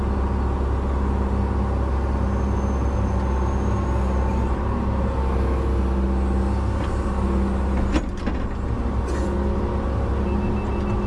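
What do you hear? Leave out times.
John Deere 120 excavator's diesel engine and hydraulics running steadily under load while digging and dumping dirt, heard from inside the cab.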